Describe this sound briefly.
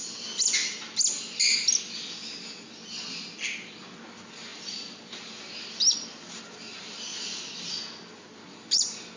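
Baby green-cheeked conures giving short, high-pitched chirps, the food-begging calls of hand-fed parrot chicks. An irregular flurry comes first.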